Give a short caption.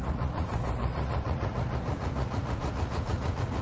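A boat's engine running steadily, a low rumble with a rapid, even beat, growing slightly louder.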